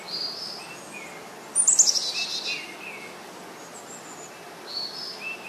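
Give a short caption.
Baby parrot chirping over and over, with four louder, harsher calls that fall in pitch.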